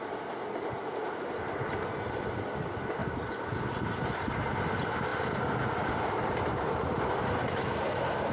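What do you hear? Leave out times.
Diesel train passing close by on a single track.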